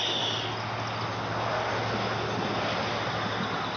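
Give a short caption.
Outdoor background noise with road traffic.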